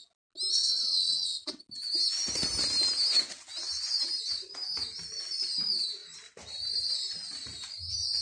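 Baby homing pigeons (squabs) giving high, wavering, squeaky begging calls almost without a break, the sound of chicks begging for food while being hand-fed. A brief rustle of flapping wings about three seconds in.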